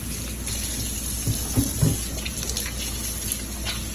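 Kitchen tap running into a stainless steel sink while hands are rinsed under it, with a few small clicks and knocks.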